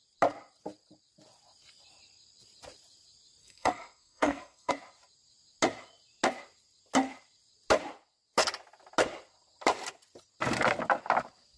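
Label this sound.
chopping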